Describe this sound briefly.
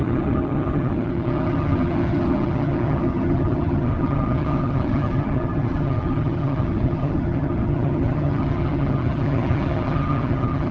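Inland motor cargo ship's diesel engine droning steadily as it passes, with a few steady humming tones over the rush of water along the hull.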